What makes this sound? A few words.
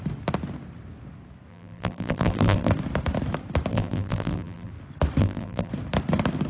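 fireworks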